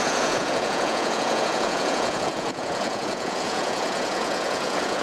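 Steady engine and road noise of a vehicle driving along a dirt street, heard from inside the vehicle, with a brief dip about two and a half seconds in.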